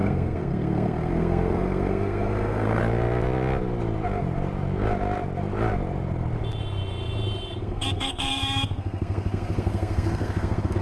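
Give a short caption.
Yamaha R15 V3's single-cylinder engine and exhaust, heard from the rider's seat, revving up and easing off several times as the bike pulls away and shifts up through the gears.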